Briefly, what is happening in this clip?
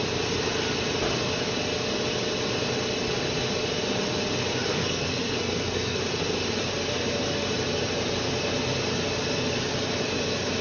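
Hurco VMX30U CNC vertical machining centre running, its spindle milling a workpiece held in a vise: a steady, even machine hum with a held mid-pitched tone and fainter high tones over it.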